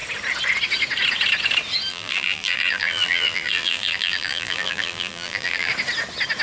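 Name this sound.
bird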